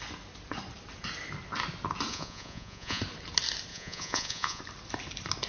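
Dog chewing and gnawing a long dried chew stick: faint, irregular crunching and clicking of teeth on the hard chew.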